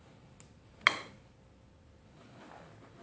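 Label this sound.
finger rubbing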